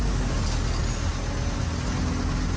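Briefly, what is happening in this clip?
A Scania N230UB OmniCity bus's diesel engine running, heard from inside the bus.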